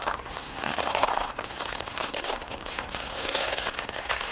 Noordwijk, Nederlands - Walking on shells
Walking on shells. It's an accumulation of Solen.
Noordwijk, Netherlands, 30 March 2019, 12:30